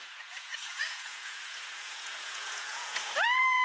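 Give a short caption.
Goofy's Sky School wild mouse roller coaster car running along its track, the rush of wheels and wind rising and falling through the turns. It is broken by about five short high screams from the riders.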